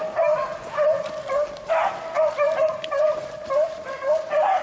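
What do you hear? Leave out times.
Beagle hounds baying on a rabbit's trail.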